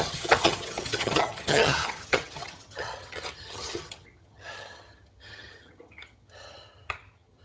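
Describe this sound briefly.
A Lister diesel engine being hand-cranked: irregular metallic clanks and knocks from the starting handle and the turning flywheel, with no steady running beat of a started engine.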